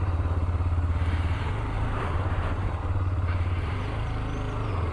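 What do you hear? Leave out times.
Dafra Next 300 motorcycle engine running under way and accelerating.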